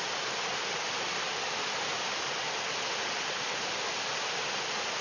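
Lake water washing over shoreline rocks: a steady, even rushing hiss.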